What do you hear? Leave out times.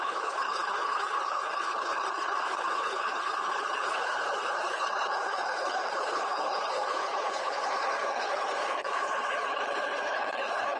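Engine sound of a Tamiya Scania radio-controlled truck, a steady running hum with high ringing tones but little low rumble, as the truck drives with its tipper trailer.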